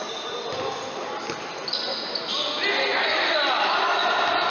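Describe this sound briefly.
Futsal match in an echoing indoor hall: players' voices, ball kicks and bounces on the court.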